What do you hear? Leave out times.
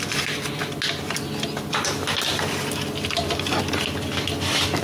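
Irregular small plastic clicks and rattles as hands work a plastic clip and a corrugated plastic wiring loom to free the transmission cable.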